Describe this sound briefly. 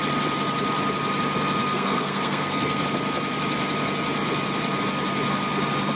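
Helicopter engine and rotor noise heard from inside the cabin in flight.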